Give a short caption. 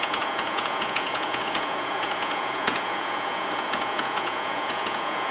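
IBM System x3250 rack server's cooling fans running with a steady whir and several steady whining tones.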